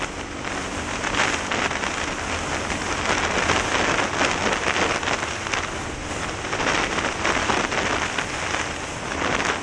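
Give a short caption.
Off-road motorbike engine running at speed under heavy wind rush on a helmet-mounted camera.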